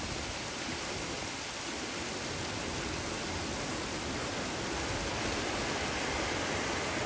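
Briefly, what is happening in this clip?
Heavy rain falling steadily: an even hiss.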